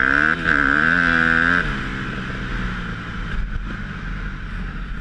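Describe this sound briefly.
KTM 250 SX-F single-cylinder four-stroke motocross engine heard on board while riding.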